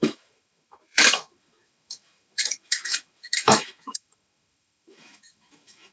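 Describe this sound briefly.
Steel-tip darts clicking and knocking against a bristle dartboard as they land and are pulled out. A scatter of short, sharp clicks.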